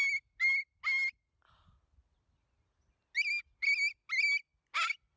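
Umbrella cockatoo calling: a run of three short, piercing, high calls, a pause, then three more about three seconds in, ending on one harsher, raspier call.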